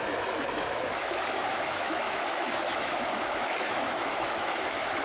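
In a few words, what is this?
stream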